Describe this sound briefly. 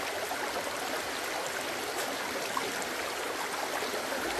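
Shallow mountain stream flowing steadily: an even rush of running water.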